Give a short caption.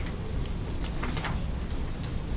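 Pen writing on paper: a few short, irregularly spaced scratches and taps as numbers are written, an arrow is drawn and a fraction is circled and crossed out.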